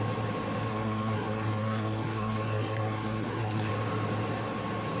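Steady low hum with a faint steady high tone above it: room background noise.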